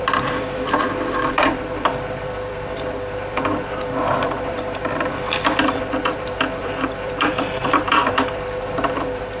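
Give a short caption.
Irregular small clicks and taps of a small screwdriver and parts being handled against a plastic radio transmitter case, over a faint steady hum.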